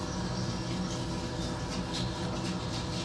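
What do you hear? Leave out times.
A steady mechanical hum with several steady tones, from equipment running behind a restaurant counter. A few faint taps come through it as a finger presses a cash-register touchscreen.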